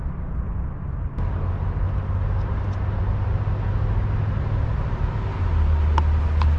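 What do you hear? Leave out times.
Steady low engine rumble of a vehicle running nearby.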